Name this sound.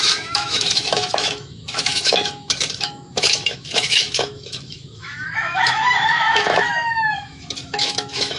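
rooster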